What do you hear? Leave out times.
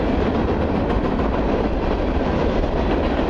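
Freight cars of a long mixed train rolling past close by: a steady, continuous rumble and clatter of steel wheels on the rails.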